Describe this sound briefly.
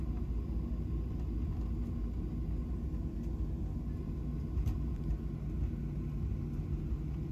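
Boeing 737-800 rolling on the ground after landing, heard inside the cabin: a loud, steady low rumble from its CFM56 engines and wheels.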